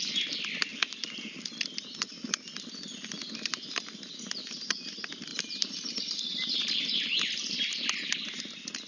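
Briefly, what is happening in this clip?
Wood campfire crackling with rapid, irregular sharp pops.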